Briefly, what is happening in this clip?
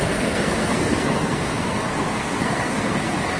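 Heavy surf breaking and washing up a sandy beach.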